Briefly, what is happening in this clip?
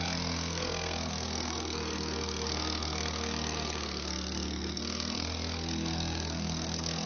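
Briggs & Stratton Quantum lawnmower engine running steadily at full throttle while the mower cuts grass. Its pitch sags and recovers a few times as the load changes.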